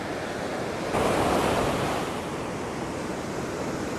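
Ocean surf breaking and washing up a sandy beach, a steady wash with a louder surge about a second in.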